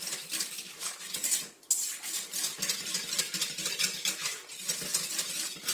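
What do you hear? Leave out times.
Wire whisk beating a thin yeast, sugar and water mixture in a stainless steel KitchenAid mixer bowl: fast, continuous metallic clicking and scraping of the wires against the bowl.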